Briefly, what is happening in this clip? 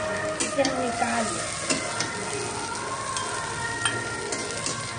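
Okra and potato stir-fry sizzling in a metal kadhai while a flat spatula stirs and scrapes it around the pan, with scattered sharp clicks of the spatula against the metal.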